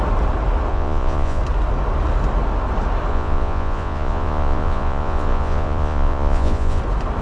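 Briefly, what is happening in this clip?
Steady car road noise heard from inside the cabin while driving at highway speed: a deep, even rumble of tyres and engine.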